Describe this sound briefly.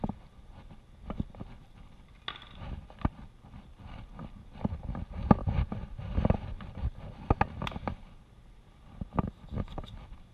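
Chef's knife trimming fat from New York strip steaks on a plastic cutting board: irregular taps and knocks of the blade on the board.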